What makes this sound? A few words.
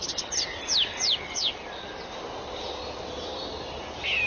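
bird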